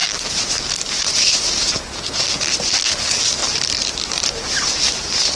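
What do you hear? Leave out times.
Hand knitting on circular needles.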